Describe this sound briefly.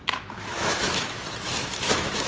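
A sharp knock on the wooden work table.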